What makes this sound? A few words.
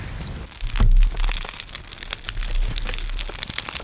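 campfire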